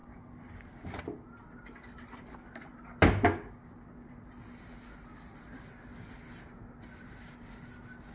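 A sharp knock of something set down on a workbench about three seconds in, after a softer knock about half a second in. This is followed by faint rubbing as a rag wipes Danish oil onto a wooden axe handle.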